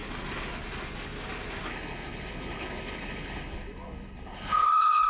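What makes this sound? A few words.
steam locomotive whistle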